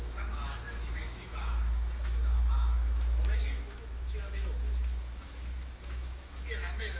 Keelung, Taiwan - Train traveling through
Train traveling through, Sony PCM D50 + Soundman OKM II
台北市 (Taipei City), 中華民國